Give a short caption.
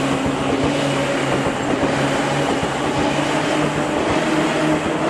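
Seibu Shinjuku Line electric commuter train passing close by: a steady rumble of wheels on the rails with a motor hum. It fades a little.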